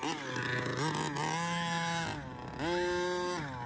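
Gas-powered 1/5-scale HPI Baja 5T's 30.5cc Zenoah two-stroke engine with a DDM Dominator pipe, revving in throttle bursts. The pitch climbs and holds high for over a second, drops off, then climbs and holds again briefly before falling near the end.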